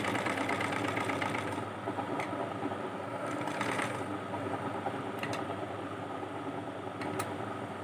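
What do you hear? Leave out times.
Sewing machine running steadily, stitching a line along a joined seam through cotton dress fabric.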